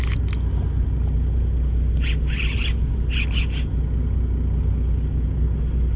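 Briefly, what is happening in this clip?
A boat's engine running with a steady low rumble.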